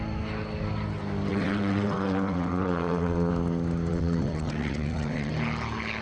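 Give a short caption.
Propeller-driven aerobatic biplane flying past with its engine and propeller droning.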